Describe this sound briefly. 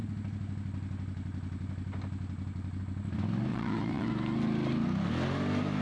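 Can-Am Outlander L 570 XMR ATV's V-twin engine revving up and down in three long surges, settling back to a low idle between them, as the quad pulls through mud.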